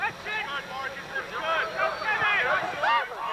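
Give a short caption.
Distant, unintelligible shouting from rugby players and onlookers during open play.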